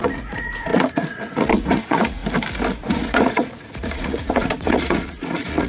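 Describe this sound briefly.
Scissors cutting through a stiff old plastic gallon jug: an irregular run of snips, crunches and plastic crackles.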